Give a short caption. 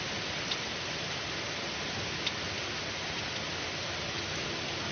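Heavy rain pouring steadily in a thunderstorm.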